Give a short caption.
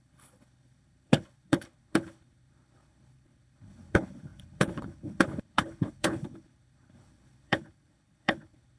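A hand tool striking wood in a long series of sharp knocks, as a toy cart is knocked together from boards.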